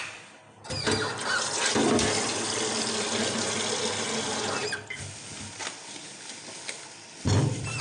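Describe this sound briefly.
Water running from a kitchen tap into a stainless-steel sink, splashing as hands rub and rinse under the stream.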